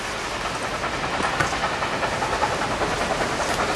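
Steam locomotive approaching under power, its exhaust chuffing in an even rhythm that grows steadily louder.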